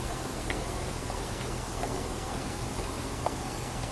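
Steady low hum and hiss with faint, irregular light ticks, roughly one a second, from a plastic oil squeeze bottle and metal valve lifters being handled while the new lifters are oiled on the camshaft.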